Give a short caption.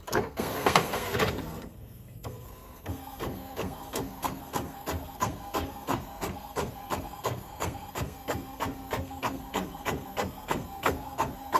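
Epson WorkForce WF-7720 inkjet printer printing a sheet.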